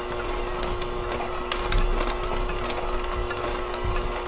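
Electric hand mixer running at a steady speed with a constant motor hum, its beaters working the last of the flour mixture into a thick batter in a glass bowl.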